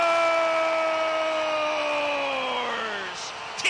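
Arena goal horn sounding one long, steady note over a cheering crowd, signalling a goal. About three seconds in its pitch sags as it winds down.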